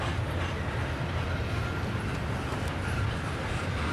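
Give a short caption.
Double-stack container well cars of a freight train rolling past: a steady heavy rumble of steel wheels on rail, with faint irregular wheel clicks.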